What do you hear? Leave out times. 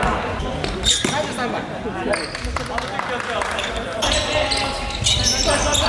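A basketball bouncing on the wooden floor of a large gymnasium during a game, with the shouts of players mixed in.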